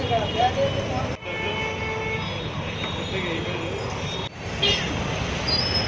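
Busy fuel-station forecourt noise: motor-vehicle engines running, background voices, and a few thin horn-like tones. The sound drops out and changes abruptly twice, at edit cuts.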